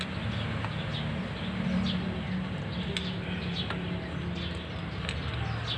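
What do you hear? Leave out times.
Birds chirping and a dove cooing.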